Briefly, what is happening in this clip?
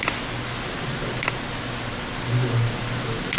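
Computer mouse button clicking.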